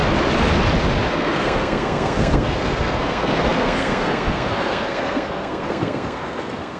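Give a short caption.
Whitewater rapids rushing and splashing close around a kayak running a rapid, with low buffeting noise on the microphone.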